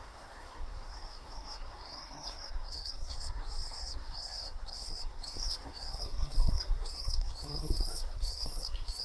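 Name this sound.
hawk chick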